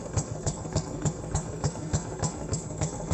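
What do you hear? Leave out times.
Small inboard engine of a wooden river longboat running steadily under way, its exhaust beating in an even, rapid rhythm.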